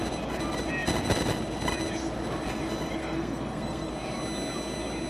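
SEPTA Market-Frankford Line M-4 subway car running along the rails, heard from inside the lead car: steady rolling noise with a thin, high wheel squeal, and a brief clatter about half a second in.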